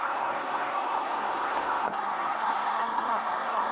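Steady hiss of background noise, with a single sharp click a little past halfway.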